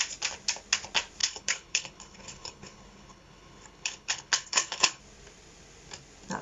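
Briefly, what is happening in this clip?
Tarot cards being shuffled by hand.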